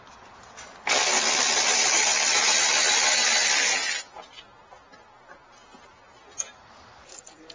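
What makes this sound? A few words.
power tool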